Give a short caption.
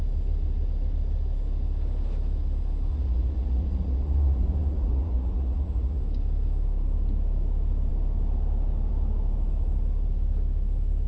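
Heavy Kenworth rotator wrecker's diesel engine running steadily, a low rumble. Two light clicks sound over it.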